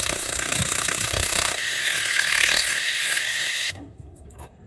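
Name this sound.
scrubbing brush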